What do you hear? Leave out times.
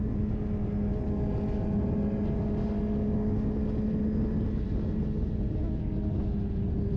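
Suzuki GSX-R1000 inline-four engine running steadily at highway cruising speed, heard from on the bike with a heavy rush of wind and road noise.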